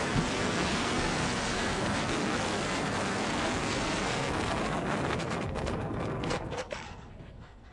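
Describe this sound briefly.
Steady rush of wind over the onboard camera microphone of a fast-flying RC plane.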